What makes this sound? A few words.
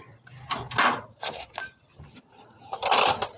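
cylinder head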